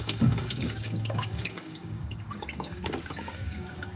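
Engine oil dripping and spattering from a spin-on oil filter as it comes off its mount by hand, some of it spilling onto cardboard: an irregular patter of drops over a low steady hum.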